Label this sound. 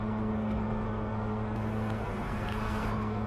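car engine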